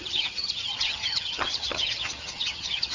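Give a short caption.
Outdoor wildlife ambience: dense, rapid high chirping of birds.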